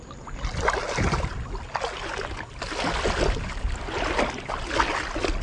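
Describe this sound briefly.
Irregular splashing and sloshing of river water as a fishing net with caught fish in it is worked and hauled in.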